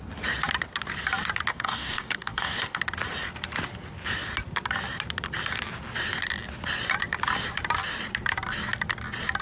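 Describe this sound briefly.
Aerosol can of matte high-heat spray paint hissing in many short, irregular bursts as another coat is sprayed onto a dirt bike exhaust pipe.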